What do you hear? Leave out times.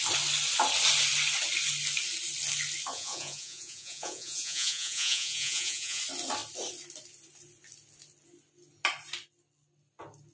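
Hot oil sizzling in a kadai as fried fish pieces are lifted out with a wooden spatula, with scattered short knocks of the spatula against the pan and plate.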